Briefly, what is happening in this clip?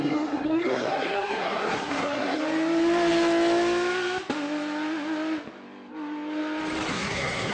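Volkswagen Polo GTI R5 rally car's turbocharged four-cylinder engine driven hard through corners, revs climbing and dropping again and again with gear changes and lifts off the throttle.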